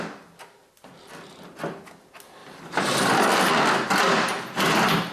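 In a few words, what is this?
drain snake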